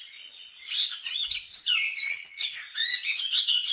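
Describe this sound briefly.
Chestnut-capped thrush (anis kembang) singing nonstop: a fast, varied stream of chirps, trills and whistled glides with hardly a pause.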